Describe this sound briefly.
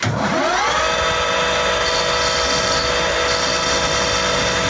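Metal lathe starting abruptly, spinning up and running steadily with a whine.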